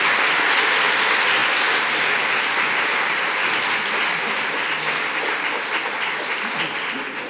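Lecture-hall audience applauding: dense, steady applause that slowly thins out toward the end.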